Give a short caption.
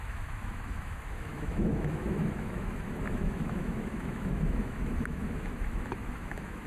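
Thunderstorm: rain falling steadily.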